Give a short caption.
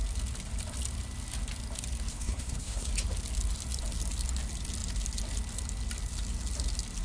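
Cardboard burning: a steady crackle of many small, sharp ticks and pops over a low rumble of the flames.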